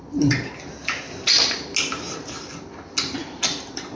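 Eating noises at a meal: an irregular string of short, sharp clicks, the loudest a little under one and a half seconds in.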